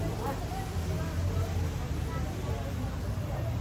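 Chatter of passersby in a busy pedestrian alley: several voices talking indistinctly at once, over a steady low hum.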